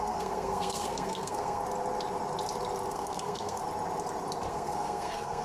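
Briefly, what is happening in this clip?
Kitchen tap running into a sink, with water splashing and dripping off latex-gloved hands as they are scrubbed with a sponge under the stream.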